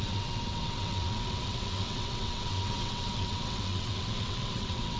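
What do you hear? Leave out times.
Steady rush of air and a low engine drone inside a glider cockpit on aerotow behind a Piper Pawnee tow plane.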